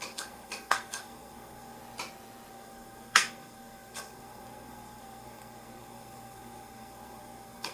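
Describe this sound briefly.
Irregular sharp clicks from the Drake L-4B linear amplifier's front-panel controls being worked by hand, the rotary meter-selector switch among them, over a steady faint hum with a thin high tone.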